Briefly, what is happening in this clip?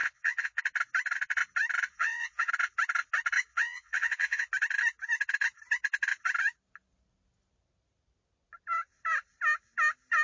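Hand-worked turkey call imitating a hen.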